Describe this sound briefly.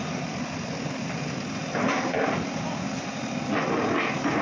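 JCB backhoe loader's diesel engine running steadily as the backhoe arm drags a long load off a truck bed.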